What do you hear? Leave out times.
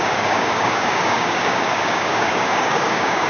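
Steady rushing of a shallow river running over rocks.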